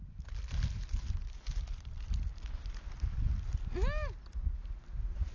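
Wind buffeting the microphone with an uneven low rumble, while a paper burger wrapper rustles and crinkles in the hands. About four seconds in, a short closed-mouth 'mm' of someone savouring a bite, its pitch rising then falling.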